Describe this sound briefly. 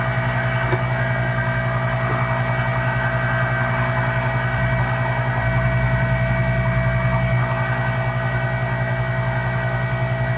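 Hot air rework station's blower running steadily while desoldering a surface-mount chip from a logic board: a steady hum with a faint airy hiss.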